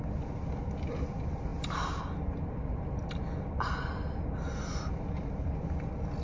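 A few short sips and breaths as iced coffee is drunk from a plastic tumbler, over the steady low hum inside a car.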